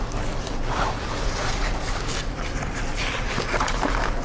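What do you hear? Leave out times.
Rustling and scuffing of a kids' plastic-and-fabric chest and spine protector vest being pulled over a child's head and settled on her shoulders, with a few small clicks and knocks.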